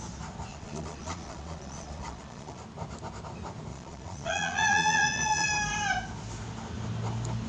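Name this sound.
rooster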